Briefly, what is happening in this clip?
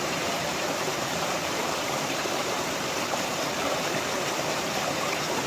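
River water rushing, a steady even sound that does not change.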